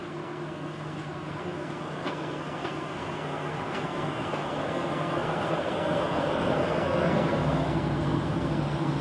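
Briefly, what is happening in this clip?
SM42 shunting diesel locomotive running light, its a8C22 eight-cylinder diesel engine humming steadily as it draws near, passes close and moves away.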